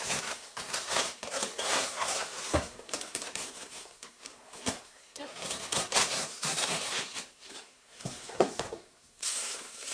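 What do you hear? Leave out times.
Plastic packing bags crinkling and rustling as packaging is pulled out of a cardboard box, with polystyrene foam and cardboard being handled and occasional knocks.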